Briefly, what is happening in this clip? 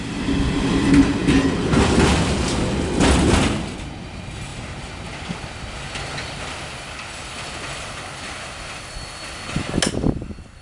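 Railway tank wagons rolling past close by, wheels clacking over the rail joints.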